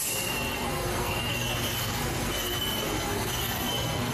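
Beijing Subway Line 7 train standing at the platform with a steady low hum, while a door-closing warning beeps in short high repeated tones as the train and platform-screen doors shut.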